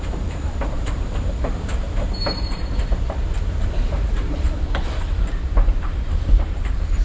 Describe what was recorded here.
soundmap: köln/ nrw, rolltreppen, schritte, einfahrt und ansage der strassen/ u bahn linie 15, morgens, project: social ambiences/ listen to the people - in & outdoor nearfield recordings